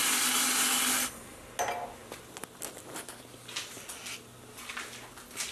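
CNC mill's end mill cutting an aluminium mount, the spindle driven by a DMM DYN4 AC servo motor: a steady hiss with a steady whine that cuts off suddenly about half a second in. After that come quieter, scattered light clicks and knocks.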